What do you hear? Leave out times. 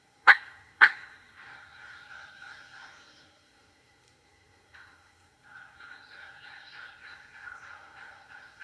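Turkey yelping.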